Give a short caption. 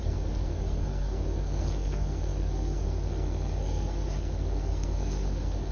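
Steady low background rumble and hum with no speech, with a few faint ticks.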